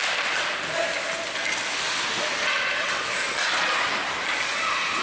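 Steady hiss of ice skate blades scraping and carving across a rink during play, with faint distant shouts.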